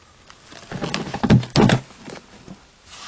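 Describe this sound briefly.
New trailer brake drum being pushed onto its axle spindle.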